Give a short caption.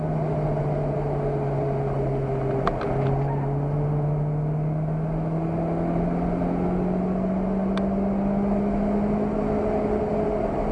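Car engine heard from inside the cabin under hard driving.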